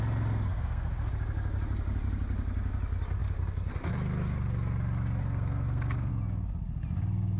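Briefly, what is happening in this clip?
Small quad bike's engine running hard under load, its pitch and strength shifting as the throttle changes, with scattered knocks and clatter.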